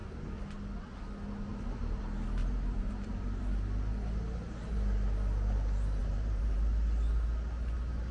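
A road vehicle's engine running close by, a low rumble with a steady hum that grows louder partway through and eases off near the end.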